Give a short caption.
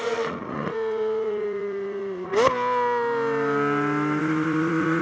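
2023 Chevrolet Corvette Z06's 5.5-litre LT6 flat-plane-crank V8 running hard, fading in and holding a fairly steady pitch.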